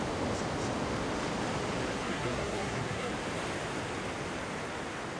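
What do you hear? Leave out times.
Steady rushing of sea waves, slowly fading out.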